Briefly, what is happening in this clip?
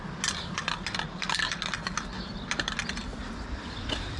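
Aerosol spray-paint can hissing in many short taps.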